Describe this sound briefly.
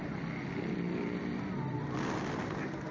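Steady street background of vehicle hum and voices.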